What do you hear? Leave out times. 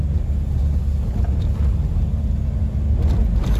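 Toyota HiAce camper van on the road: a steady low rumble of engine and road noise.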